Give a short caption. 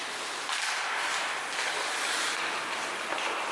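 Ice rink game play: skate blades scraping and carving the ice in a steady hiss, with a few sharp clacks of hockey sticks on the puck.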